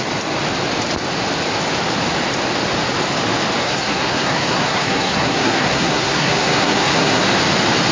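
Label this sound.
rain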